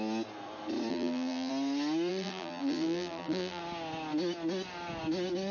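Dirt bike engine running under throttle, its pitch rising and falling over and over as it is revved and eased off.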